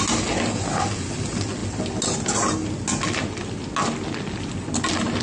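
Perforated metal skimmer stirring snail curry in a metal wok, with irregular scrapes and clinks against the pan over a soft sizzle of the cooking curry.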